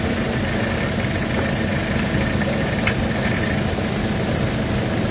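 Vehicle engine idling steadily: a low, even hum over a hiss, with a brief faint high chirp about two and a half seconds in.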